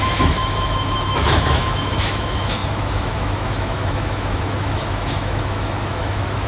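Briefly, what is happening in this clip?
Tangara train's passenger doors closing.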